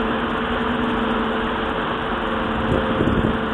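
Boat engine running with a steady drone over a constant hiss, with a few low, uneven bumps near the end.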